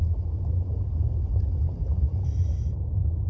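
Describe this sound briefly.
Underwater reef ambience: a steady low rumble.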